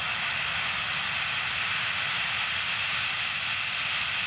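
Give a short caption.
Antonov An-124-100's four Progress D-18T turbofan engines running steadily: an even jet rush with a high whine, neither rising nor falling.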